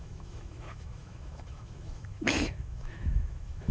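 A single short sneeze about two and a half seconds in, over a steady low rumble with a couple of dull thumps after it.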